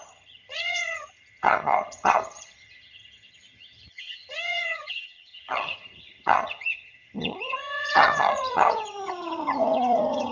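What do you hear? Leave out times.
Recorded animal calls: a dog barking in short single barks, with two cat meows between them.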